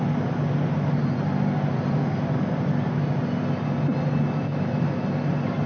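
A steady low hum over a constant background noise, with one faint click about four seconds in.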